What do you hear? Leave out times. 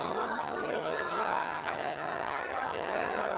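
Several people talking at once: overlapping conversation and chatter, with no single voice standing out.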